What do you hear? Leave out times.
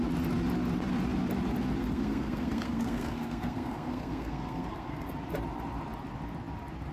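Cologne light-rail tram pulling away from the stop, its motor hum fading as it runs off down the track, with a few light clicks.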